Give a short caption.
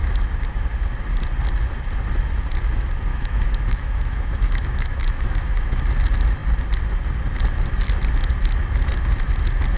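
Wind buffeting a helmet camera's microphone on a BMW K1100LT at steady highway speed, a loud, even low rumble with the motorcycle's engine and tyre noise beneath it.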